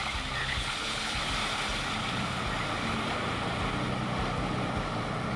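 Toyota Tacoma pickup driving through a muddy puddle: steady splashing and sloshing of water around its tyres over the running engine.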